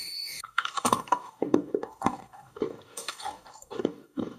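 A ring-shaped whistling candy blown between the lips gives a high whistle that stops about half a second in. Then the hard candy is crunched and chewed, in irregular sharp crunches close to the microphone.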